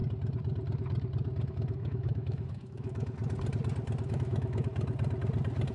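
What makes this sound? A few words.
motorcycle engine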